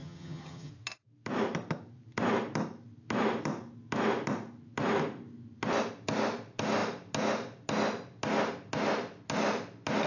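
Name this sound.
hand scraping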